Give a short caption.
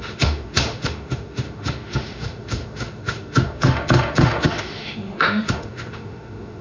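Chef's knife chopping ham on a plastic cutting board.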